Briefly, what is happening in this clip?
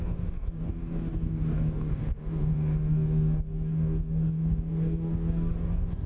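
1982 Suzuki GS1100E's air-cooled inline-four engine running under way at a steady cruise. Its note dips and picks up again a few times with changes of throttle.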